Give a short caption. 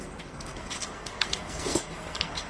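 Rice noodles being slurped with chopsticks.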